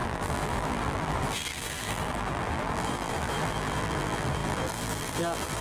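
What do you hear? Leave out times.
Amtrak bilevel passenger cars rolling past with a steady low rumble of wheels on rail.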